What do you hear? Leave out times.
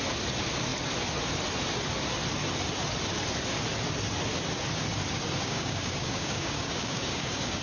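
Steady, loud rushing noise of heavy rain and floodwater.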